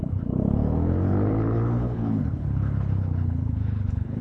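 Honda Pop 110i's small single-cylinder four-stroke engine, running with no air filter and an aftermarket exhaust, revs up under acceleration, drops back about two seconds in, then runs steadily at a lower pitch.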